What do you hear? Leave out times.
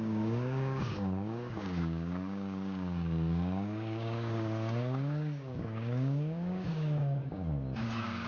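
Rally cars driven hard on a loose-surface stage, three in turn, with the engine note repeatedly climbing and dropping as they rev, change gear and lift for corners.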